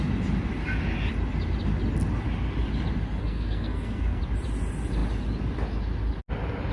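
Freight train wagons rolling away on the rails: a steady low rumble that slowly fades as the rear of the train recedes, broken by a brief drop-out near the end.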